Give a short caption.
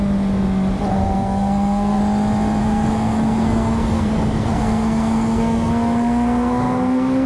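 Honda CBR650F's inline-four engine running at highway speed, its pitch slowly rising and falling with the throttle, over a steady rush of wind.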